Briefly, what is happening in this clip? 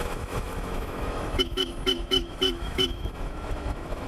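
A Bosch Europa twin-tone horn on a Yamaha XMAX scooter, tapped in quick bursts of short beeps about half a dozen times, over steady wind rush and road noise from the moving scooter.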